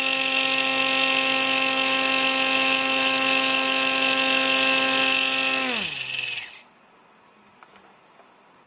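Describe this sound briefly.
Antweight combat robot's 3D-printed drum weapon spun by its electric motor in a test run.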